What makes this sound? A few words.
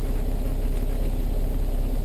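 car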